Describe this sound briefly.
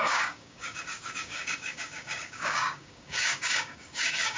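A pen drawing on cardboard: scratchy rubbing strokes in stretches with short pauses, and four sharp knocks along the way.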